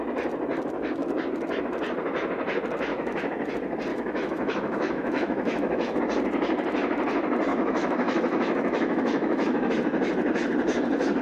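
Steam train running, with a fast, even beat of about three pulses a second over a steady rushing noise, growing a little louder after the middle.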